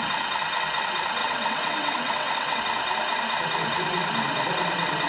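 Steady engine-like drone from radio-controlled scale models, a Zettelmeyer ZL 4001 wheel loader and a CAT 740 articulated dump truck, running while the loader tips a bucket into the truck.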